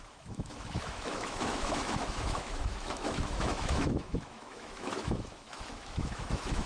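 Wind buffeting the microphone in gusts over water splashing and lapping around a rowed boat on a river.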